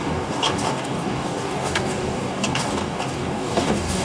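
Oil filter being spun off its housing by hand, with a few faint clicks and light taps over a steady low hiss.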